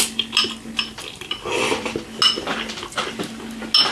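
Metal fork clinking against a bowl of noodles, a handful of separate sharp clinks spread through, over a faint steady hum.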